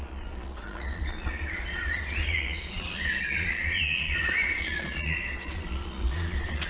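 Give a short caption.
Several songbirds singing and chirping, with many short overlapping phrases, over a steady outdoor background hush.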